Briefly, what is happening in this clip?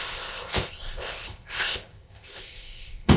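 Hand plane with a freshly honed Veritas blade taking strokes along a pine board, each a short scraping swish as the blade lifts a long thin shaving.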